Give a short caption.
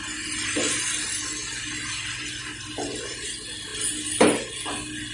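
Raw chicken pieces sizzling in hot oil and masala in a frying pan while a wooden spatula stirs them, scraping and knocking against the pan.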